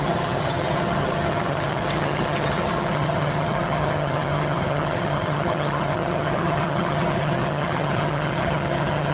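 Diesel engines of a multiple-unit set of 2TE10M twin-section locomotives, two-stroke opposed-piston 10D100s, hauling a loaded freight train. They make a steady low drone that grows louder as the train approaches.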